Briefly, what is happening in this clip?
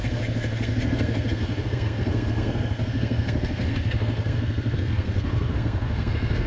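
Dirt bike engine idling steadily.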